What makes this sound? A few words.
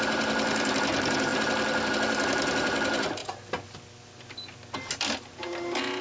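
sewing machine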